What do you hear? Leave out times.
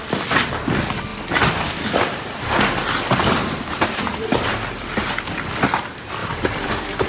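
Footsteps and scrambling over rough lava rock and rubble: irregular scrapes, crunches and knocks of shoes and hands on stone.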